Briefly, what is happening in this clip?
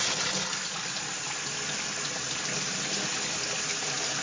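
Water running from a faucet into a plastic utility sink basin, a steady splashing stream.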